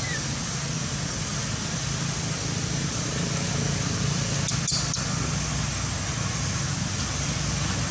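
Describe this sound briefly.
Steady low background rumble.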